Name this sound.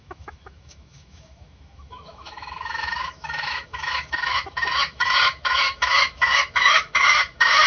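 chicken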